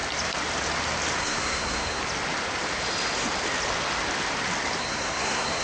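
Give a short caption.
Calm sea lapping and washing against the rocky shore, a steady fizzing hiss of water.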